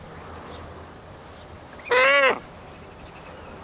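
A European eagle owl gives a single short call about two seconds in, rising and then falling in pitch.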